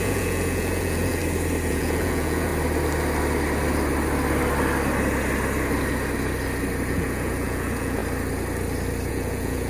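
BMW R1200RT motorcycle's flat-twin boxer engine running steadily as the bike rides through traffic on a wet road, over a steady rush of road noise.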